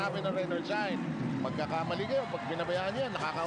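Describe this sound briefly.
Mostly speech: a man talking over the steady crowd noise of a basketball arena.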